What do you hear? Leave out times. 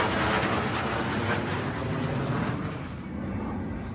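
Jet noise from a formation of F-35 fighter jets and a KC-135 tanker passing overhead.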